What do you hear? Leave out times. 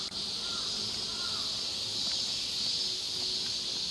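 A steady high insect chorus.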